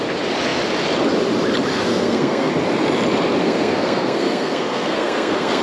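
Steady rush of ocean surf breaking and washing up the beach, loud and even, with no distinct strikes.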